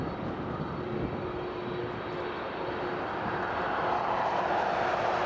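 Boeing 747-400's four turbofan engines running as the jet rolls along the runway: a steady rushing jet noise that grows louder about three and a half seconds in.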